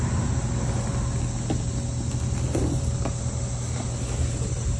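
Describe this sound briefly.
Black cat purring steadily while being petted, close to the microphone, with a steady high-pitched whine behind it.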